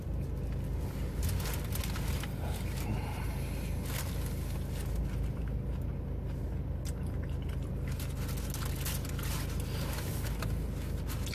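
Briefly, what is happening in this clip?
A man biting into and chewing a loaded sandwich.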